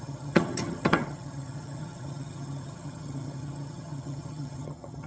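A metal spoon clinks three or four times against a ceramic cup and pot, about half a second to a second in, over a steady low electric hum from the kitchen appliances that stops near the end.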